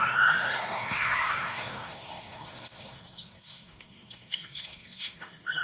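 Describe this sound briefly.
Forest ambience.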